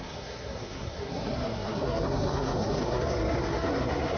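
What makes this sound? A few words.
ocean waves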